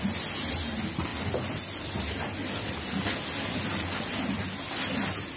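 A horse eating hay: faint, irregular crunching and rustling, with a few soft clicks.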